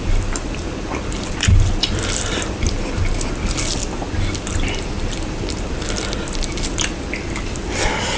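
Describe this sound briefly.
Close-up eating sounds of mutton curry and rice eaten by hand: wet chewing and lip smacks, with the squelch of rice being mixed into the curry on the plate. Short clicks run throughout, with a few soft thumps and two longer hissing stretches.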